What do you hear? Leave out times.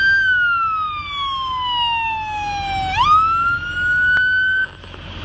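Fire engine siren wailing: a slow fall in pitch, a quick rise back up.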